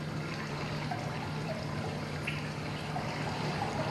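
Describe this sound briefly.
Water trickling and dripping as a person is washed, with small drips, over a steady low hum.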